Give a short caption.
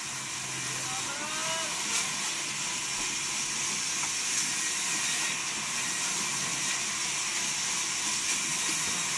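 Large vertical band saw running and ripping a timber plank, a steady high hiss, with a few short knocks of the wood on the table.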